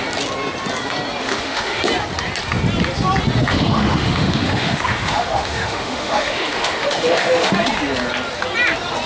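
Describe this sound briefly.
Spectators talking and calling out around a softball field.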